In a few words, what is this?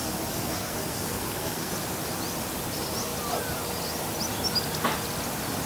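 ambient noise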